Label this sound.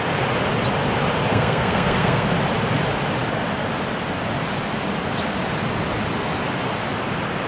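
ocean surf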